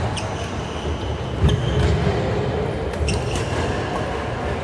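Badminton rackets striking the shuttlecock in a rally, a handful of sharp hits, with low thumps of players' feet on the wooden court floor, over the steady noise of a large echoing sports hall.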